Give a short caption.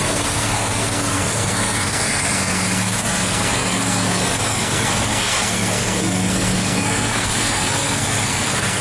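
Several wood crushers (sawdust-making machines) running together, crushing waste wood sticks into sawdust.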